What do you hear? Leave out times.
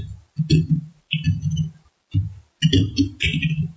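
Computer keyboard typing, runs of faint keystroke clicks.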